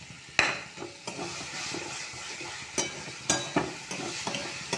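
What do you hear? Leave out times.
Tomato purée and onion masala sizzling in hot oil in a kadai, stirred with a metal spatula that scrapes and clicks against the pan.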